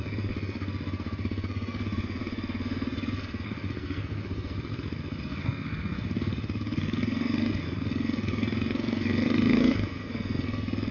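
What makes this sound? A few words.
quad bike engine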